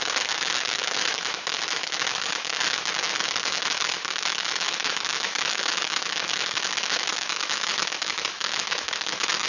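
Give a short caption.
Keystone Barn Burner ground fireworks fountain spraying sparks with a continuous hiss full of dense crackling.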